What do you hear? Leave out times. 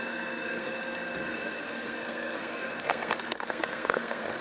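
Rule 500 gallon-per-hour non-automatic electric bilge pump running as it pumps water out of a kayak's cockpit, water splashing from the discharge.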